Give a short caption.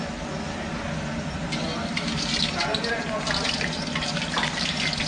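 Cheese balls deep-frying in hot oil in a wok, a steady sizzle over a low rumble.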